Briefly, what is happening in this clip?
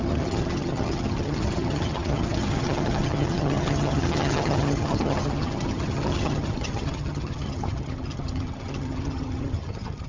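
Cabin noise of a 2020 Kia 4x4 driving on a rocky gravel road: a steady engine drone and tyre rumble, with clicks and rattles from stones.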